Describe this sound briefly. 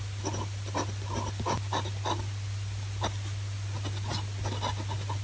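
Glass dip pen scratching and ticking on grid paper in short, irregular strokes as cursive words are written, over a steady low hum.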